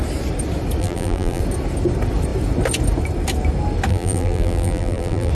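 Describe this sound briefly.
Car driving slowly over a rough unpaved gravel road, heard inside the cabin: a steady low tyre and road rumble.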